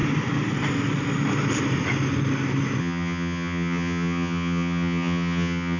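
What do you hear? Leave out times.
A motor grader's diesel engine runs steadily as the machine drives away down a dirt track. The sound fades gradually as it goes.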